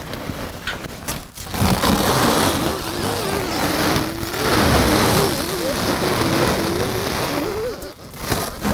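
Plastic stretch wrap being pulled off a hand roll and wound around cardboard boxes. It makes a continuous crackling screech with a wavering squeal in it, starting about two seconds in and breaking off shortly before the end.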